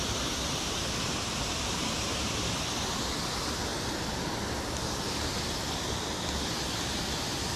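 Water pouring over a small concrete spillway into a pool below, a steady rushing noise that cuts off suddenly near the end.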